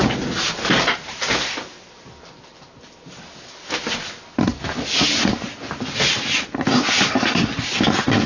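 Handling noise as the camera and robot are carried down to the floor: irregular rustles and bumps, with a sharp knock about four and a half seconds in.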